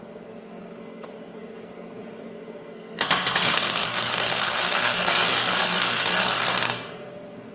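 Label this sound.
welder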